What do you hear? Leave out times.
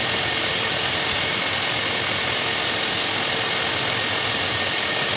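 Hose-type pet blower dryer running, blasting air through its nozzle into a Saint Bernard's coat: a steady, loud rushing of air with a constant motor whine.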